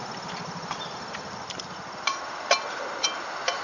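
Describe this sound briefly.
A person slurping ramen noodles.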